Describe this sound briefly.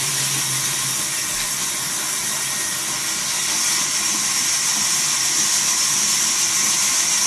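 Vertical band saw running and cutting through timber: a steady high hiss with a faint steady whine beneath it.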